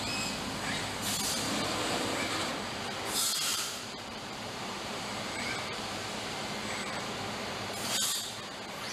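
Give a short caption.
Steady hum of shop machinery, broken by three short bursts of hissing air while the Fanuc LR Mate 200iD six-axis robot arm moves in the machine's automation cell.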